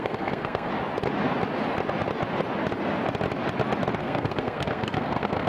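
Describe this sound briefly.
Aerial fireworks bursting, a dense, unbroken run of rapid pops and crackles with no single big boom standing out.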